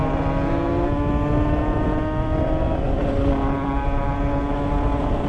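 A Derbi two-stroke moped engine fitted with an Italkit 80cc big-bore kit, revving hard under full throttle. Its note holds high, breaks off about three seconds in, then climbs again, over a steady rush of noise.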